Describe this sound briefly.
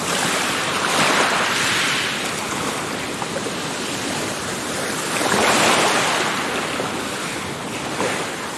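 Small waves washing onto a shallow sandy beach.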